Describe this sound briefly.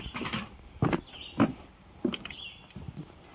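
Small electric motor of a WOWZON RC car whining in several short runs, its pitch rising and falling as the car speeds up and slows.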